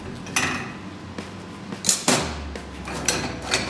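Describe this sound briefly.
Steel square tubing and clamp parts knocking and clanking against a steel welding table as they are handled. There are about half a dozen sharp metal knocks.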